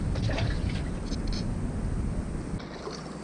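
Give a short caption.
Handling noise in a small fishing boat: a low rumble with a few light knocks and clicks.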